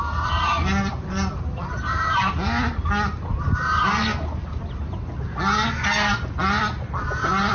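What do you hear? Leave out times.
Domestic goose honking in repeated bouts of several calls each, with short pauses between the bouts.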